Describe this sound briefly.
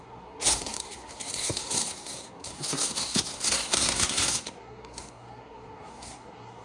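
Tissue paper rustling and crinkling in three bursts as it is pulled back from a sneaker in its shoebox, with a few light knocks from handling the cardboard box.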